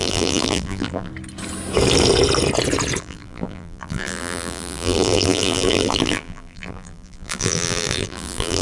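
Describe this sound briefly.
Someone drinking from a water fountain.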